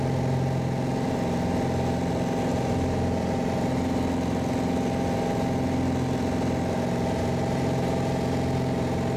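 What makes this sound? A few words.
airplane engine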